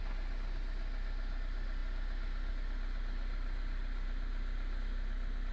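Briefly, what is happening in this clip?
Jeep Wrangler driving slowly on a dirt track: a steady engine hum under continuous tyre and road noise, growing slightly louder.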